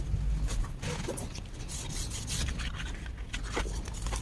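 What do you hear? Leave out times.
Kraft card pieces being handled, slid and pressed flat on a cutting mat while glue is applied: light paper rustling with scattered small taps and clicks.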